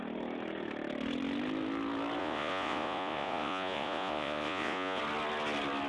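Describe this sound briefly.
2005 Honda TRX ATV engine revving hard while the quad spins donuts in dirt, its pitch rising and falling again and again.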